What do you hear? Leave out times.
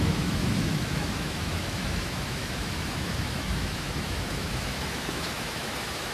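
Heavy rain pouring steadily, a dense even hiss.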